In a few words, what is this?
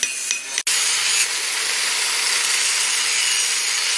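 hammer, angle grinder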